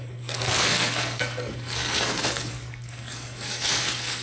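Gift packaging rustling and crinkling as it is handled and opened by hand, with a few sharp ticks, loudest about a second in, over a steady low hum.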